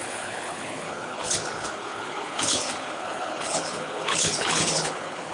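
Miele canister vacuum cleaner running steadily on carpet. Several short bursts of rattling cut through, as small pieces are sucked up the wand and hose.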